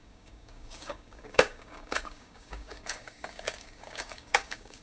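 Trading cards and their packaging handled by hand: a run of sharp clicks, snaps and crinkles, the loudest about one and a half seconds in.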